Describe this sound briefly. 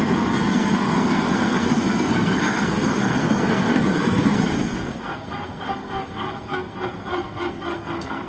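Eurocopter EC130 helicopter's turbine engine and rotor running steadily, with a high whine over the rotor noise.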